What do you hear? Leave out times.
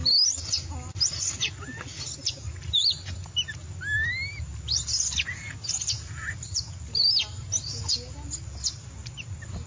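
Baby macaque crying.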